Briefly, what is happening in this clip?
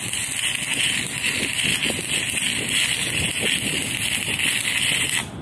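Stick (arc) welding with a Kobelco electrode: the arc crackles and sizzles steadily as a steel grating step is welded into a ladder frame.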